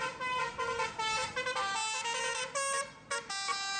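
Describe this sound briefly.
Bus 'telolet' horn playing a tune in held notes that step from pitch to pitch.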